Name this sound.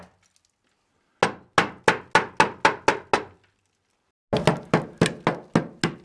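hammer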